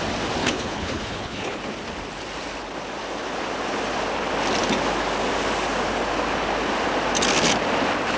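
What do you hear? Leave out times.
Wind and water rushing and splashing along the hull of a Dutch sailing barge under way.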